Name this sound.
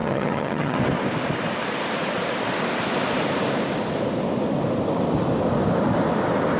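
ocean surf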